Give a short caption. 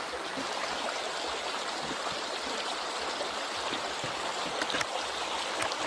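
A small stream flowing steadily.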